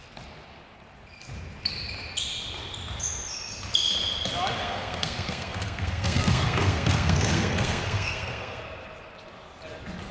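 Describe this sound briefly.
Indoor futsal play in a large sports hall: a ball being kicked and bouncing on the hard court in repeated sharp knocks, with players calling out to each other.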